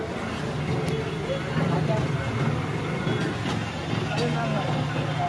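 Busy street noise: a vehicle engine runs steadily under a background of voices.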